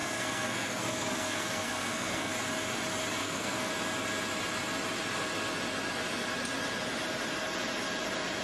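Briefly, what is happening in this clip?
Heavy road-paving machinery running steadily, a diesel drone with a faint steady whine over it.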